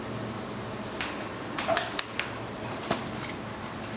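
A handful of short, sharp clacks and knocks, several close together about two seconds in and another a second later, over a steady mechanical hum.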